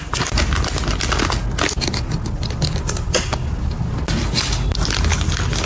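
Clear cellophane bag crinkling and rustling as it is handled and small items are slid into it, with many irregular sharp crackles and ticks.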